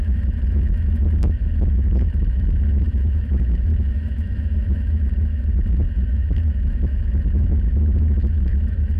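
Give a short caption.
Wind buffeting the microphone of a handlebar-mounted camera on a moving bicycle: a loud, steady low rumble, with a fainter steady higher hum above it.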